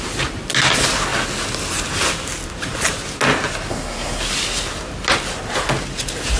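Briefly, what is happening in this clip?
Quilted nylon drawstring bag being handled: the fabric rustling and swishing as it is squeezed and the cord is pulled.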